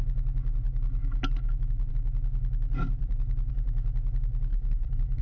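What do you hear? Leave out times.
Polaris RZR XP 1000 side-by-side's parallel-twin engine idling steadily.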